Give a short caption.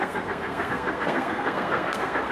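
Steam-hauled train of passenger coaches pulling away, wheels clattering over points and rail joints, with a few sharper knocks.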